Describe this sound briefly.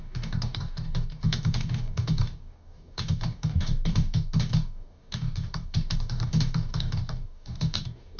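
Typing on a computer keyboard.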